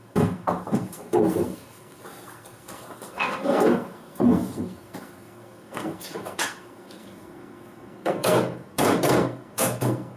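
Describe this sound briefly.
Hammer striking the wooden frame of an old bookcase, knocking its parts loose. A few scattered wooden knocks come first.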